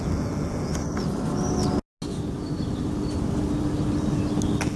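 Outdoor background noise with a few short bird chirps in the first couple of seconds. The sound cuts out completely for a moment about two seconds in.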